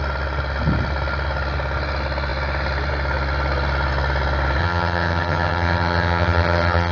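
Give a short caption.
Ursus C-360 tractor's four-cylinder diesel engine running under load while pulling a cultivator through the soil, getting louder as the tractor comes closer.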